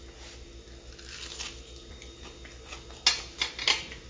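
A person biting into and chewing a panko-crumbed fried broccoli cheese ball: faint crunching and mouth sounds, with two sharper clicks near the end.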